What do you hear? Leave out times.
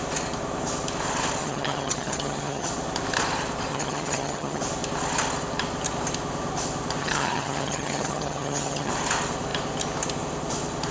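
An automated wooden-ladder assembly machine with pneumatic cylinders at work, giving off irregular clacks and knocks.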